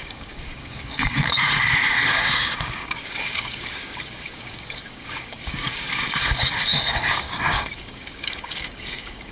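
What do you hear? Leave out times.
Water rushing and splashing along the hull and outrigger float of a Eureka sailing canoe under way in a fresh breeze.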